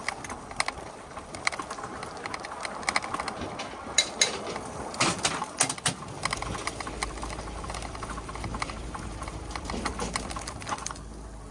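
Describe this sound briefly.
Riding noise from an e-bike on a paved trail.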